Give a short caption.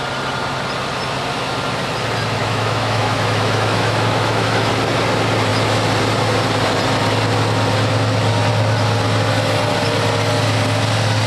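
Fendt 939 Vario tractor engine running steadily under load while pulling a seed planter, with a high whine over the engine hum.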